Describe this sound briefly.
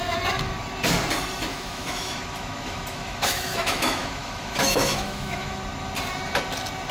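SYP4506 rice cake popping machine with titanium-coated moulds running its production cycle: a steady machine hum with frequent mechanical clicks and clacks.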